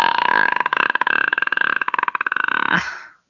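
A man's long, drawn-out burp that turns rough and rattling after about a second, then stops abruptly a little over two and a half seconds in.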